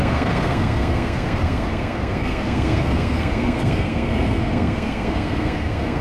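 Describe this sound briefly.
JR West 103 series electric train running at speed, heard from the front cab. Its wheels make a steady rumble on the rails, with a faint high whine and a few light clicks over rail joints.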